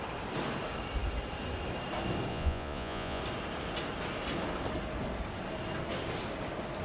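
Car assembly hall noise: a steady mechanical din from the production line, with faint steady whines, scattered light clicks and a few low thumps.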